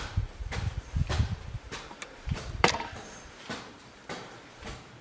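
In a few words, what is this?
footsteps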